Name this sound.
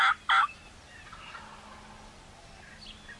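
turkey call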